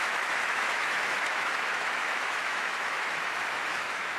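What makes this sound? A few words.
applause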